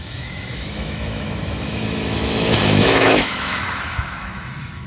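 Arrma Talion XL RC car making a high-speed pass: the brushless motor's whine and tyre noise build to a peak about two and a half seconds in, then fade with a drop in pitch as it goes by.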